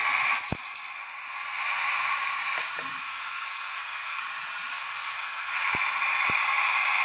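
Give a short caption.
Sound decoder in an HO-scale Frateschi G12 diesel model locomotive playing diesel engine sound through its small speaker. The engine idles.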